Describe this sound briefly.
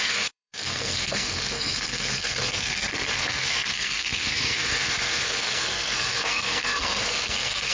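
Whole tilapia deep-frying in hot oil in an iron karahi: a steady sizzle, with a few light knocks of a steel spatula turning the fish.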